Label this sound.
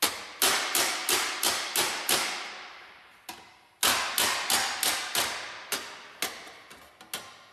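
slapping file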